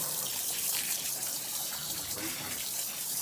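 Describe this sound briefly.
Water running from a hose into the wash tub of a Kuppet twin-tub portable washing machine, splashing onto wet clothes.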